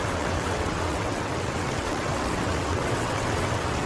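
Heavy rain pouring steadily, a dense even hiss of downpour.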